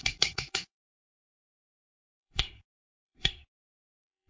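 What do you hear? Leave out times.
LEGO Technic car's electric motor and gears running with a steady whir.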